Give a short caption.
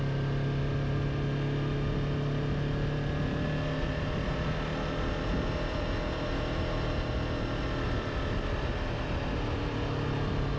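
Yamaha R3's parallel-twin engine running under way at a fairly steady speed, its pitch drifting slowly down and back up, over a constant rush of wind and road noise.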